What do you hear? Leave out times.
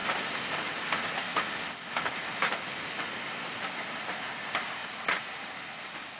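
Railway coaches rolling past, their wheels clicking over rail joints in a steady repeating rhythm.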